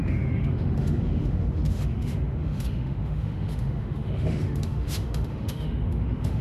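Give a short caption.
Outdoor ambience: a steady low rumble, with scattered sharp taps and a few faint bird chirps.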